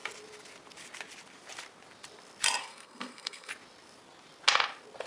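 A tap wrench and thread tap handled and set down on a steel plate: two short, sharp metallic clanks, about two and a half and four and a half seconds in, with faint small knocks between.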